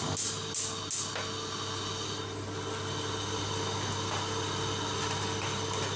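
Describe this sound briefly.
A hand pepper mill grinding.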